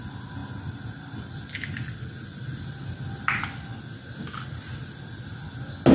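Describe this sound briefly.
Eggs being cracked into a frying pan of oil.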